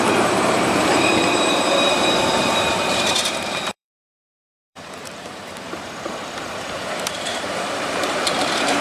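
Low-floor Alstom Citadis tram passing close by, its running noise carrying a steady high whine. After a second of silence, another tram approaches, growing steadily louder, with a few sharp clicks.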